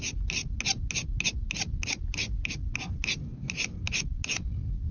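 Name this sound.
chalk scraping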